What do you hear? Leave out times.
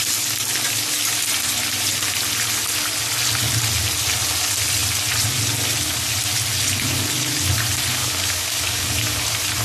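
Chicken pieces sizzling and spitting in hot oil in a frying pan as they are turned over, with a few sharp clacks of the metal tongs and spatula against the pan.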